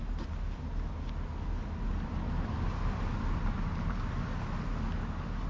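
Road traffic: tyre noise of a car passing on the adjacent two-lane road, swelling about halfway through and then fading, over a steady low rumble.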